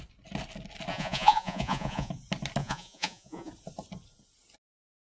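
Crucible fragments and powdery reaction residue scraped off a scoop and tipped into a glass beaker of dilute sulfuric acid: a run of small clicks, ticks and scraping as the pieces land. The sound stops abruptly about four and a half seconds in.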